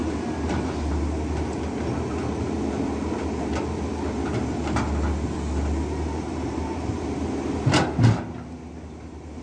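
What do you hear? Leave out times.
CAT E200B crawler excavator's diesel engine running steadily under working load.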